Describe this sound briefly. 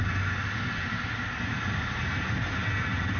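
HO-scale model trains running on the layout's track: a steady whirring from their small motors and wheels.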